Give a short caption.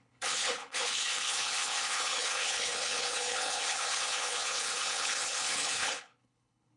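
DeWalt cordless drill driving long 5 to 6 inch screws into a wooden post. A run of short trigger bursts comes first.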